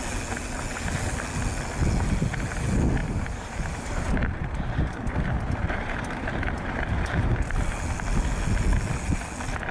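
Hardtail mountain bike rolling along a dry dirt singletrack, its tyres hissing on the dirt with small rattles, while wind buffets the handlebar camera's microphone in uneven gusts.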